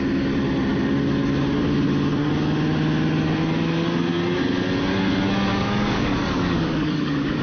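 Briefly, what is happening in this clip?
1974 Arctic Cat Cheetah 340 snowmobile's two-stroke engine running steadily under way.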